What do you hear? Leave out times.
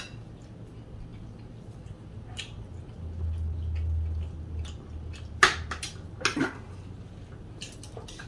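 Spoons and forks clinking and scraping against plates during a meal: a handful of sharp, separate clinks.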